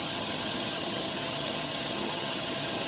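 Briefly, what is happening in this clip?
Belt grinder running steadily while a small metal part is held against the abrasive belt.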